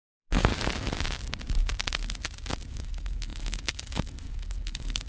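Vinyl record surface noise from a turntable: hiss with irregular crackles and pops over a low hum. It cuts in suddenly just under half a second in.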